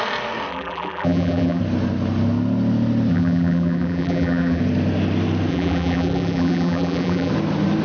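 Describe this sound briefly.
Lamborghini engines in a run of short clips: a Gallardo's V10 accelerating away.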